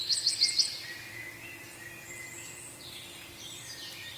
forest after rain 210429 0075
Forest birds singing after rain in april.
ambient, nature, birdsong, bird, ambience, ambiance, spring